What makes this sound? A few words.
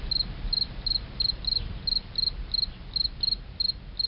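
cricket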